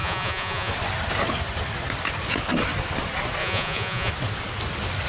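A large stone being shifted and settled into place on dirt and rock: a few sharp knocks and scrapes of stone and grit partway through, over a steady outdoor hiss.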